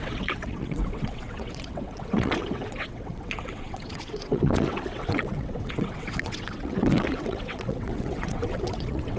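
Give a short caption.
Kayak paddling on choppy water: paddle splashes and water slapping against the hull come at irregular intervals over a steady rush of wind and water.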